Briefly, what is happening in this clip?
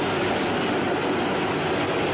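Twin jet engines of a Boeing 737 airliner running at taxi power, a steady rushing noise.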